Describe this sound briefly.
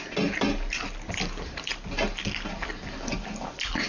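Wet, smacking mouth sounds of close-up eating: rice and goat curry chewed and eaten by hand, with fingers scraping and tapping on a metal plate. It comes as many short, irregular clicks and smacks.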